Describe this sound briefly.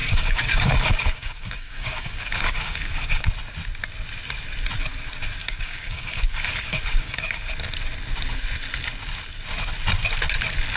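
Trek Slash full-suspension mountain bike riding fast down a dirt and gravel trail: tyres rumbling and crunching over the surface, with frequent knocks and rattles from the bike over bumps.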